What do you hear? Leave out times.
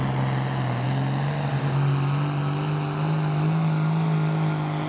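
Diesel farm tractors (a turbocharged International Harvester and a John Deere 5020) pulling the sled under full load, engines running loud and hard. The engine note rises and sags as the load builds, and it changes abruptly a few times as one pull gives way to another.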